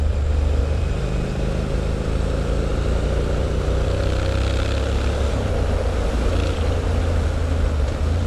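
Triumph Street Scrambler's 900 cc parallel-twin engine running through a Zard aftermarket exhaust while the bike is ridden along at a steady throttle, its note dipping and rising a little with the revs.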